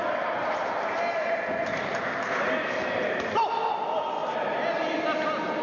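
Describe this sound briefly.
Voices shouting over a boxing exchange in an echoing hall.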